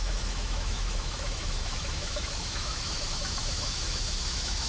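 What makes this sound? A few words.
cicada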